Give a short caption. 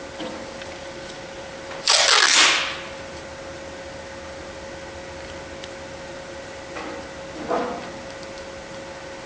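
Green painter's masking tape being pulled off the roll and torn, in short rips.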